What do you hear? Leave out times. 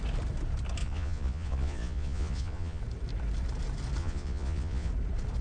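Off-road 4x4 engine running under load, a steady low rumble heard from inside the cab, with scattered knocks and rattles from the body and suspension as the vehicle lurches over a rutted, muddy forest track.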